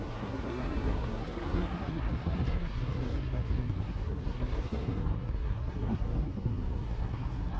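Wind buffeting the microphone over the steady rush of ocean surf. Just before the end the higher hiss drops away suddenly.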